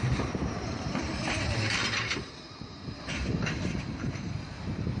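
Modern Bombardier Flexity 2 tram running past close by on street track and moving away, its wheels and running gear making a steady rail rumble with hissy surges.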